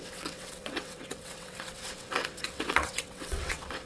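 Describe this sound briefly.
Scattered close-miked crinkles and crackles from a disposable plastic food glove and aluminium foil as a gloved hand picks up rice, mixed with chewing.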